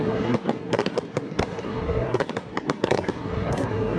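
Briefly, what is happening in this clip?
Aerial fireworks bursting in a rapid, unbroken barrage of bangs and crackles.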